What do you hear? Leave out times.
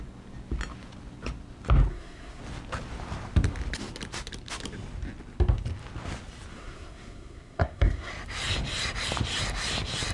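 Smoothing plane's sole rubbed back and forth on a diamond lapping plate in quick, even strokes, lapping the sole flat.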